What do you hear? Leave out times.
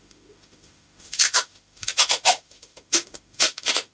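Clear cello tape being pulled off its roll and cut, in a series of short rasping pulls, snips and handling clicks.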